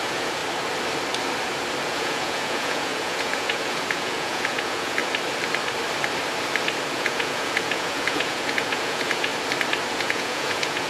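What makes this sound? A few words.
grease gun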